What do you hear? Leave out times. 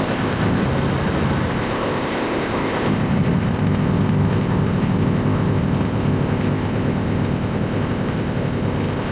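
Interior of a LiAZ 4292 city bus on the move: steady engine and road noise, with the engine's hum changing tone a few times as the bus speeds up and slows.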